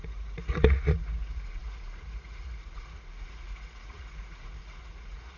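Dragon boat drifting on a river with its crew at rest: a steady low rumble of wind and water, with a short burst of loud knocks about half a second in.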